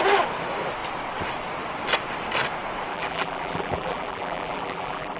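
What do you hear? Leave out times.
Canvas tent wall being handled and hung from its frame: a handful of short rustles and scrapes over a steady background hiss.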